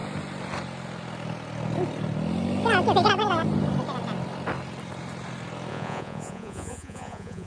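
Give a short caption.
A vehicle's engine running, its hum rising and falling with the revs, with people's voices calling out over it several times.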